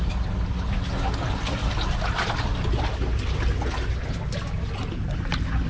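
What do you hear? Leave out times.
Stray kittens meowing: about six short, high, thin cries, each falling in pitch, mostly in the first two-thirds. A steady low rumble runs underneath.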